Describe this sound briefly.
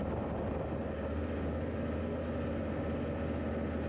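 Utility tractor's diesel engine running steadily under load while pulling a hay rake.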